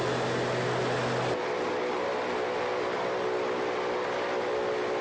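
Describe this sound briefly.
Airboat engine and propeller running under way, a loud steady drone mixed with rushing wind and water noise.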